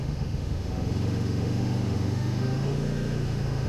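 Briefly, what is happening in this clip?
Polaris RZR XP 1000's parallel-twin engine running loudly while the side-by-side is driven along a rough trail, its pitch rising and falling with the throttle. It is heard from inside the open cab.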